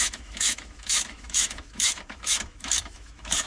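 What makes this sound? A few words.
ratchet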